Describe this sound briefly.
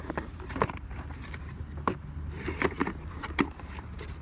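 A cardboard gift box being handled and opened by hand: scattered taps, scrapes and clicks of card.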